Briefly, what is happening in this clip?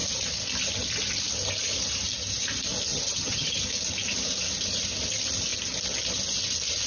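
Kitchen faucet running into a stainless steel sink while the parts of a red hummingbird feeder are rinsed and scrubbed by hand under the stream.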